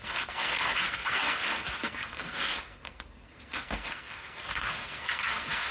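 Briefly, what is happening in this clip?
Rustling and soft knocks of a person shifting out of a split on a foam gym mat.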